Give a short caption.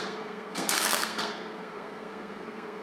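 MIG (wire-feed) welder laying a series of short tack welds on sheet steel.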